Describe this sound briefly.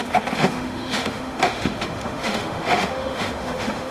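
Gloved hand stuffing the air-intake duct of an open car air-filter housing shut: irregular rustling and rubbing, with scattered light knocks and clicks.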